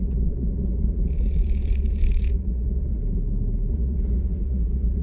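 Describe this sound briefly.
A fishing boat's engine runs with a steady low drone.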